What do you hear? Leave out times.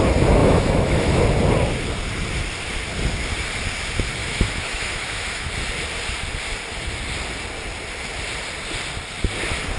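Wind buffeting the microphone while skis slide and hiss over snow.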